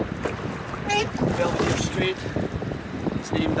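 Wind buffeting the microphone and water rushing along the hull of a single rowing scull under way, with irregular knocks from the rowing stroke. A few short high calls sound about a second in and again near the end.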